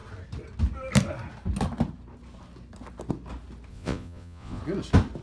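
Latches of a hard-shell briefcase snapping open and the case being handled, a series of sharp clicks and knocks.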